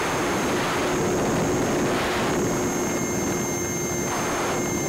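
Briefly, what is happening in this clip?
Electric motor and propeller of a Multiplex EasyStar RC plane running steadily at cruise, heard from a camera mounted on the plane, with loud wind rush over the microphone.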